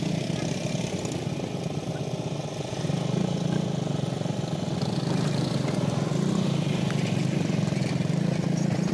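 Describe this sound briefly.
Small ATV (quad bike) engines running, a steady low drone that carries on without a break.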